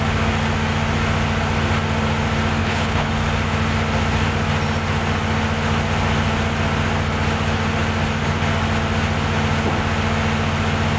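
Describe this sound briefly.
Perkins diesel generator set running steadily at constant speed, a loud, even low engine drone that does not change.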